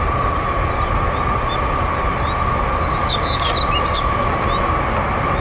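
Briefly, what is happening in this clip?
Distant low rumble and steady whine of a Boeing B-52H's eight Pratt & Whitney TF33 turbofans as the bomber rolls out after landing, the whine slowly sinking in pitch.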